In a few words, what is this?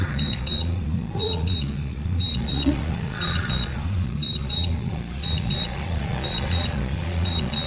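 drone controller beep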